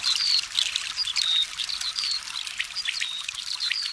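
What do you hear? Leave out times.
Small birds chirping in quick, repeated short calls over a faint trickling-water hiss.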